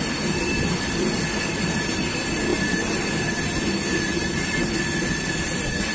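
Indian Railways express passenger train running at speed, heard from the open doorway of a coach: a steady, loud rush of wheels on rails and passing air, with a thin, steady high tone running through it.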